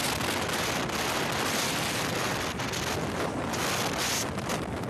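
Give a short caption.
Wind buffeting the microphone over a bass boat running across open water, a steady rush of engine, hull and water noise.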